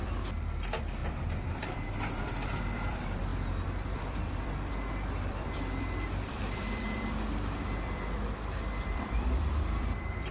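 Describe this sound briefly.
Heavy construction machine's diesel engine running under load while a reversing alarm beeps in an even on-off pattern, with scattered knocks and clanks.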